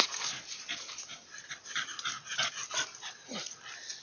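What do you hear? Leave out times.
A dog panting and sniffing amid rustling leaves and undergrowth.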